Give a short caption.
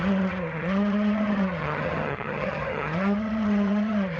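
FPV racing quadcopter's brushless motors and Dal propellers whining, recorded from the onboard GoPro, the pitch rising and falling constantly with the throttle.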